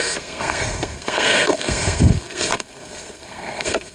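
Crunching steps in snow, then sharp knocks as an ice probe is jabbed into the lake ice, the clearest two about a second apart near the end. The probe breaks through on the second strike, a sign of thin, unsafe ice.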